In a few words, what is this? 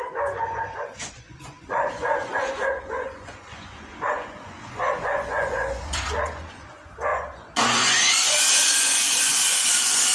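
miter saw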